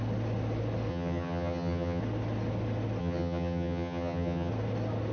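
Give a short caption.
Miniature train's engine running steadily under way.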